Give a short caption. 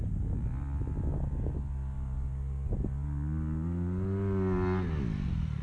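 Dirt bike engine being ridden hard, its pitch rising and falling as the throttle is opened and closed and the gears change.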